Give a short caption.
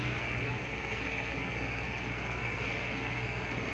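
Steady mechanical hum of running machinery.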